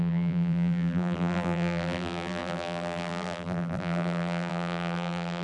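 Rally car engine running at full throttle as the car passes on the special stage and pulls away, the engine note rising as it accelerates, with a break in the note about three and a half seconds in like a gear change.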